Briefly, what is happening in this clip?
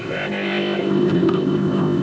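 Motorcycle engines running steadily around a galloping horse-drawn racing cart, a constant engine drone.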